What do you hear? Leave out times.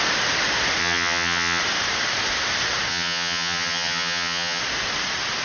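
Mountain stream running.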